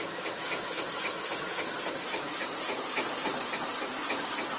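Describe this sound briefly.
Small river boat's engine running hard.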